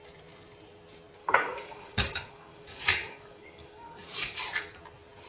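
A knife peeling and cutting a firm green mango: after a quiet start, about five sharp clicks and scraping knife strokes over the last four seconds.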